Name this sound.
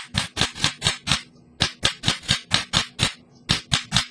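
pocket watch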